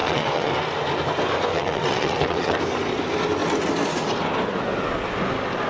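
Wheel loader with a front plow blade clearing snow: its diesel engine runs under load beneath a dense, steady rush of noise from the blade working through the snow. The sound starts abruptly, right at the beginning.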